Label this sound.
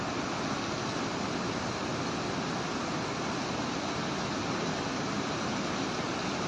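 stream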